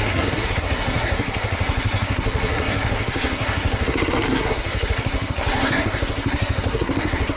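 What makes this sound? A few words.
motorcycle engine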